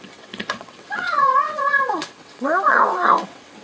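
A cat meowing twice: a long, wavering meow about a second in that falls away at its end, then a shorter meow that rises and falls.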